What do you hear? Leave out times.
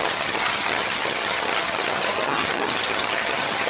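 Steady rain falling on corrugated metal roofing.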